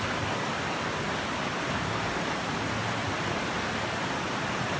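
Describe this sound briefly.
Shallow rocky river rushing over stones in rapids: a steady, even rush of water.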